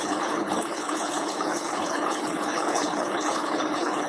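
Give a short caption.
Homemade four-stream tabletop waterfall fountain running.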